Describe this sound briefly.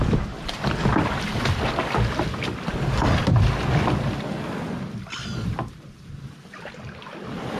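Plastic kayak hull being dragged through tall grass and cattails, with irregular rustling, swishing and small scraping clicks from the hull and the brushed vegetation.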